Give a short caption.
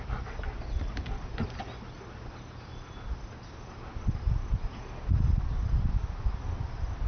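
German shepherd dogs panting and moving about during play.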